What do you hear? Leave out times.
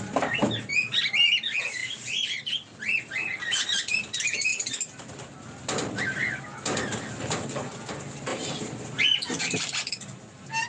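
Lovebirds chattering in rapid, high, chirping calls, with wing flaps as birds fly to and from the perch.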